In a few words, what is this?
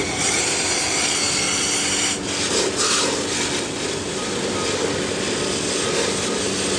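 fire hose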